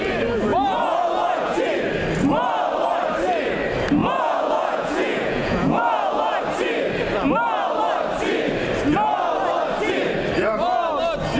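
Large crowd of protesters shouting together, many raised voices overlapping and loud.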